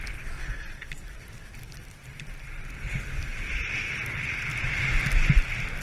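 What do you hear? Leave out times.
Skis hissing and scraping over packed, groomed snow while wind rumbles on a helmet-mounted camera's microphone during a downhill run.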